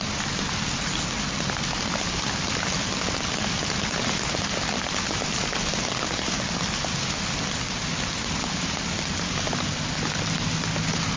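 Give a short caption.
Steady rain falling, a constant hiss with many small sharp drop ticks scattered through it.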